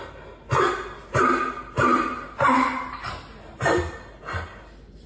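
Dog coughing: a run of about six harsh hacks, roughly two a second, starting about half a second in and loudest in the middle. It is the cough of a dog with congestive heart failure.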